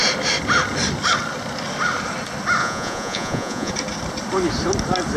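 Crows cawing, a run of short calls close together at first that thins out later, with one sharp click about three seconds in.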